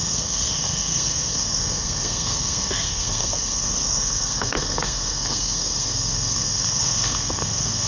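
Steady high-pitched chorus of insects, with a quick cluster of three or four sharp clicks about four and a half seconds in.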